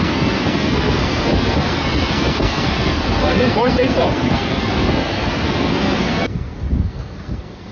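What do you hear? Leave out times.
Torrent of water pouring out of a dam's open spillway.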